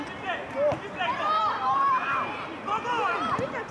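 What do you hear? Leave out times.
Several voices shouting and calling across a youth football pitch during play, overlapping one another.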